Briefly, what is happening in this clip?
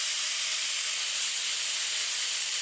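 Angle grinder with a flap disc running steadily, grinding the sharp burrs off an aluminum bar: a constant motor whine under a dense grinding hiss.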